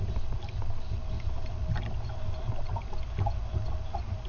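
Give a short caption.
Water lapping against a plastic fishing kayak's hull and wind buffeting the bow-mounted microphone, an uneven low rumble that swells and fades irregularly, with a few faint clicks.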